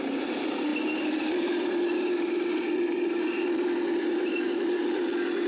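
RC King Tiger tank model driving over dirt: a steady whine from its drive that steps up in pitch twice in the first second and a half, with the tracks rattling under it.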